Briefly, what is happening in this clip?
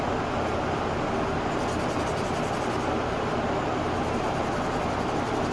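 A steady, even rush of moving air, like a ventilation fan or blowing air in a paint-prep area.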